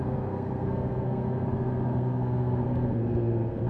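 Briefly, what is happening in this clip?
Kawasaki H2 SX SE's supercharged inline-four with an Akrapovic exhaust, heard from on board while cruising at steady revs.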